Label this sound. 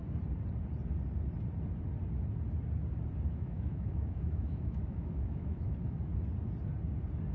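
airliner cabin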